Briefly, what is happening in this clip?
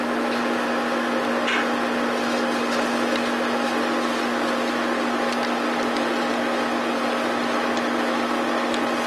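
A steady electrical hum over a constant hiss.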